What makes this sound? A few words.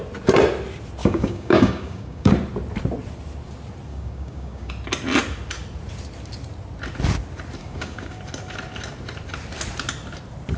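ratchet wrench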